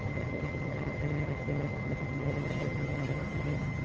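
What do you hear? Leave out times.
Inside a moving MAZ 203T trolleybus: steady low running rumble with a constant high-pitched whine, broken by a few sharp clicks and knocks.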